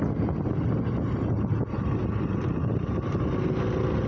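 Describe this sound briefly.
Steady rush of wind buffeting the microphone together with the running of a motor scooter being ridden along a road.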